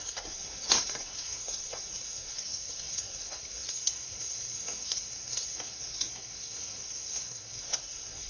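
Large squash leaves rustling and brushing against the camera as it moves among them: a faint crackling with scattered clicks, the sharpest about a second in.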